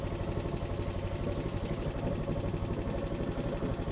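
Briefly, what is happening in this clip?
A small wooden fishing boat's engine running steadily at an even speed, a constant low hum with no change in pitch as the boat cruises.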